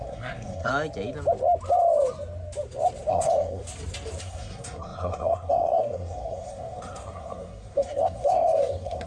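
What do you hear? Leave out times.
Spotted doves of a Malaysian cooing strain, several birds cooing over one another in short, low, repeated phrases.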